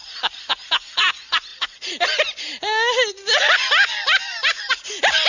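Loud, hearty laughter in quick repeated bursts, with a longer drawn-out note about two and a half seconds in: a laugh track dubbed onto the laughing-lion meme.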